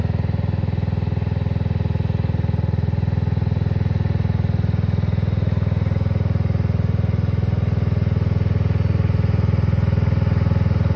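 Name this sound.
lawn mower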